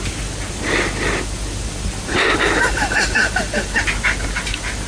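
West Highland white terrier puppy breathing hard and wheezing softly, with a quick run of short panting breaths about halfway through.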